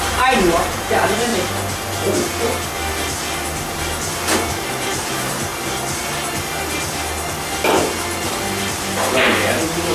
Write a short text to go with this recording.
Alt Carnap, Karnaper Str. 112, 45329 Essen